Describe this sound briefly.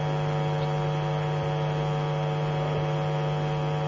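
Steady electrical hum with a buzzy run of evenly spaced overtones on an open telephone call-in line.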